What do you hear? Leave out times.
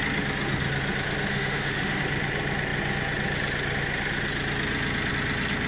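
Kioti CK3510 compact tractor's three-cylinder diesel engine running steadily as the tractor is driven slowly, with a few brief swells in engine sound.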